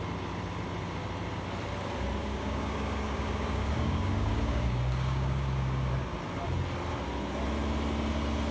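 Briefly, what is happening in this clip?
Diesel engine of an Ajax Fiori Argo 2500 self-loading concrete mixer running under load as the machine moves.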